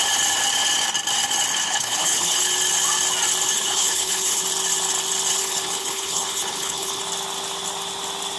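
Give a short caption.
Electric food chopper motor running at full speed, its blades grinding chocolate pieces into granules, with a steady whine whose pitch creeps slowly upward.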